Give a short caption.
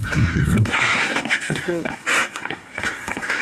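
People's voices in untranscribed talk, with footsteps scuffing and tapping on stone steps as they walk.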